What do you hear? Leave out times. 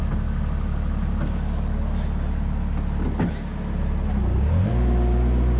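Cat 301.7 CR mini excavator's diesel engine running at a low steady speed.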